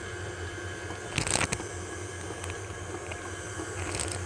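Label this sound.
stand mixer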